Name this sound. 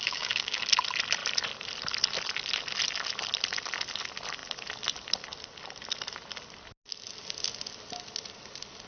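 frying food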